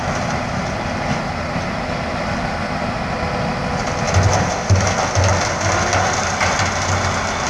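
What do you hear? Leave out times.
Heavy four-wheel-drive tractor's diesel engine running under load while its front-mounted rotary snowblower churns and throws snow.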